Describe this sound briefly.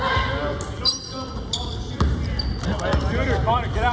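A basketball dribbling and bouncing on a hardwood gym floor during play.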